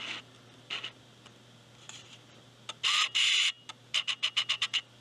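Plastic parts bags being handled and crinkling in short bursts, the loudest a little past the middle. Near the end comes a quick run of sharp small clicks, about eight a second.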